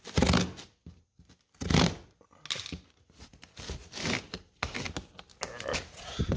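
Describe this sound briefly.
Knife slicing through packing tape along a cardboard box's seam, with the tape tearing and the cardboard scraping and crinkling in a run of uneven strokes.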